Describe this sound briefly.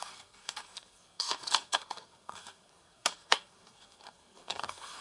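Unpacking a smartphone retail box by hand: clicks, taps, scrapes and rustles of cardboard trays, inserts and a clear plastic phone case being lifted out and set down on a table. The handling noises come thick and fast.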